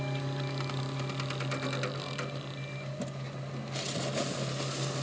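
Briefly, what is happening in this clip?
CAT 259D compact track loader's diesel engine running steadily while the machine pushes and spreads gravel. The bucket scrapes through the gravel in three loud rasping bursts, and faint short beeps repeat at times.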